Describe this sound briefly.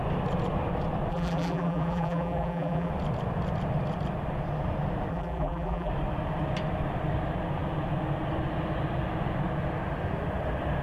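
Airbus ACJ318's twin jet engines at taxi power, a steady rumble under a steady whine, as the jet taxis.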